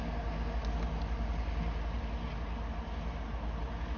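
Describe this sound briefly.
Diesel locomotive at the tail of a loaded coal train passing close with its engine running and wheels rolling on the rails.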